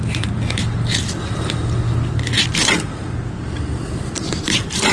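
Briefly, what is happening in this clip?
Fillet knife cutting a golden tilefish fillet away from the backbone, with irregular short scrapes and clicks as the blade rides over the bones.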